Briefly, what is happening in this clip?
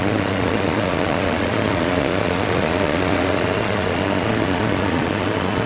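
Caterpillar M316D wheeled excavator's diesel engine running steadily under working load, with a whining tone that comes and goes as the hydraulics move the boom and bucket.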